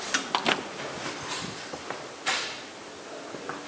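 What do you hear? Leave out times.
A string of irregular sharp knocks and clicks.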